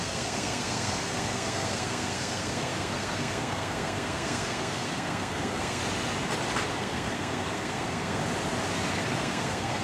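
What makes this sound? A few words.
metro train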